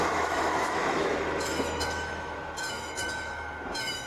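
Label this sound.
crossing bell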